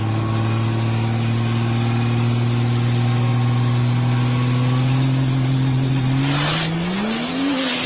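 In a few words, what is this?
truck engine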